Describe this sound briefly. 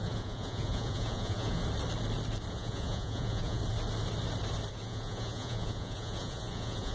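Heavy rain hitting a pickup truck's windshield and cab, heard from inside the cab, over steady engine and road noise as the Dodge Ram drives through a thunderstorm.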